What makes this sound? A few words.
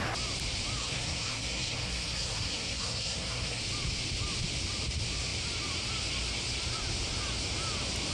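wind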